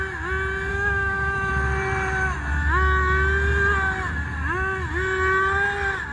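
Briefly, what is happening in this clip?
Remote-control car's motor whining, its pitch rising and holding with each burst of throttle and dropping back off it.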